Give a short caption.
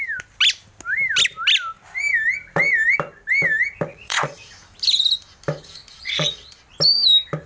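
Javan myna (jalak kebo) singing.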